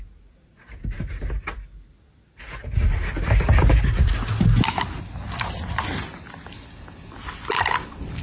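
A cat pouncing and scuffling in deep snow, heard as soft uneven low noise. A dog then noses and sniffs at a cardboard milk carton, with one sharp knock near the end.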